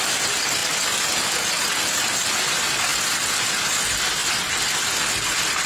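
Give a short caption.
Mule-drawn potato digger working through the soil: steady metal clattering and rattling with some squeaking.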